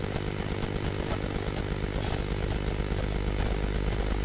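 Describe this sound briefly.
Steady electrical buzzing hum, the recording setup's background noise, with a few faint clicks.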